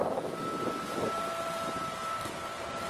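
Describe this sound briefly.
Yale Veracitor 60VX forklift's propane engine running steadily.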